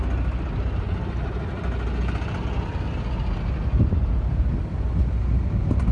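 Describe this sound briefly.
Background chatter of several people over a steady low rumble, with a few sharp clicks.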